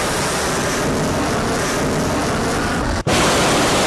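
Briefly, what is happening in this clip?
Short-range ballistic missile's rocket motor at launch from a rail car and in its climb.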